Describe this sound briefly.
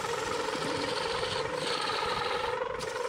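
Wood lathe running with a steady hum while a turning tool cuts and scrapes the spinning wood. The cutting hiss swells and fades as the tool makes repeated passes.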